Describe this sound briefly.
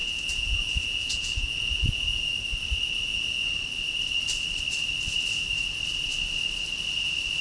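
Steady, unbroken trilling of crickets at night, held at one high pitch.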